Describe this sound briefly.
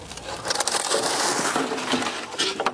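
Rummaging through a pile of plastic planters among dry leaves: leaves crackling and rustling, with scattered knocks and clatter of pots and window boxes being pulled out.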